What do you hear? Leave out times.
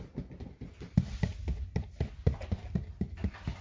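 Fingers pressing and patting a round of flatbread dough on a cloth, giving a quick, irregular run of soft taps with a few sharper clicks.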